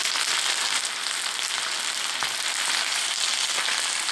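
Salted flounder frying in oil on a flat grill pan over an induction cooker: steady sizzling with scattered small crackling pops.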